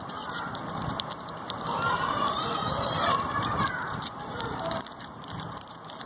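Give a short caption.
Crinkling and crackling of a foil-lined plastic candy wrapper being peeled open by fingers, a scatter of small irregular crackles throughout.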